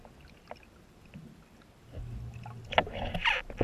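Muffled underwater sound: scattered faint clicks, then a low rumble from about halfway that swells into a loud rush of churning water and bubbles near the end as a swimmer's fins kick close by.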